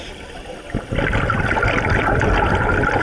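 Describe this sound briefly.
Scuba diver breathing through a regulator underwater: a short hissing inhale.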